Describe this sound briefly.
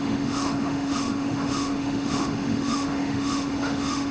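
Student-built Braille embosser's actuators at work embossing the dots of a letter.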